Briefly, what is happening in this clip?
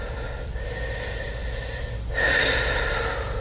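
A woman's faint, slow breathing while she holds a strength pose.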